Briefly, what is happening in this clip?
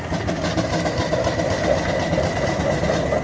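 Steam traction engine pulling a plow under load.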